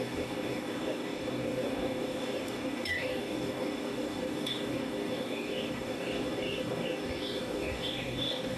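A metal spoon clinks sharply once against a ceramic bowl about three seconds in, followed by a lighter tap. Under it runs a steady mechanical hum, and small birds chirp repeatedly in the second half.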